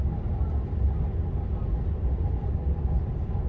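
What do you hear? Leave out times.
Inside a Z 20500 double-deck electric multiple unit running at speed.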